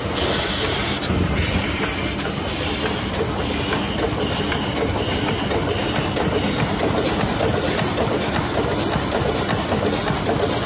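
Heidelberg Speedmaster SM 52 two-colour sheetfed offset press running: a steady mechanical clatter of fast, even ticking with air hissing over it.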